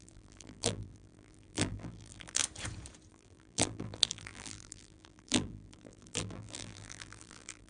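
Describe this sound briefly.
Glossy slime with clay mixed in, squeezed, pressed and stretched by hand, giving irregular sticky crackles and pops in clusters.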